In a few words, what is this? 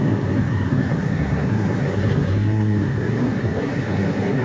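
road traffic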